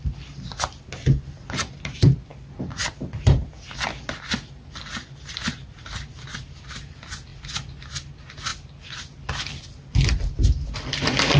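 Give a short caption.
Magic.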